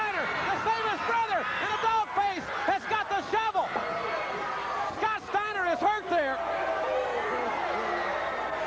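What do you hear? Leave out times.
Speech throughout: fast, excited voices calling the action, over a steady background of arena crowd noise.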